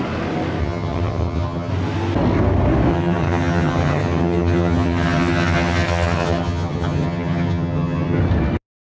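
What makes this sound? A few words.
motorcycle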